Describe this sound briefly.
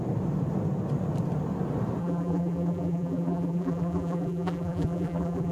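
2012 Ford Fiesta driving along, its engine and tyre noise heard from inside the cabin as a steady low rumble, with a few faint ticks.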